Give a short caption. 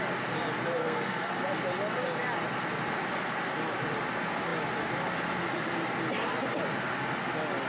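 Busy city street ambience: many people talking at once over steady traffic noise.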